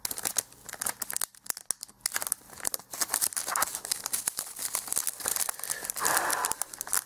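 Foil Yu-Gi-Oh! booster-pack wrapper crinkling and crackling in the hands as the cards, stuck inside, are worked out of the torn-open pack. There is a longer rustle about six seconds in.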